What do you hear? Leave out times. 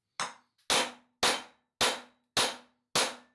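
A hammer striking a gas stove burner head: a couple of faint knocks.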